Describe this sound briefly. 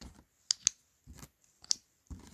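Wooden counters being set one by one into the round hollows of a wooden twenty-frame tray.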